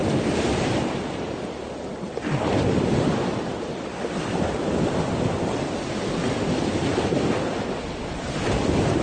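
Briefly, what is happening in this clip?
Ocean surf.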